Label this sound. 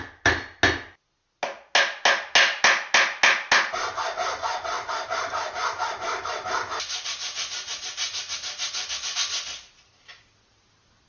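hacksaw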